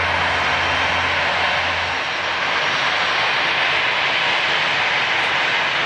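Airbus A320 jet engines running steadily, a loud even whine and rush. A low hum underneath stops about one and a half seconds in.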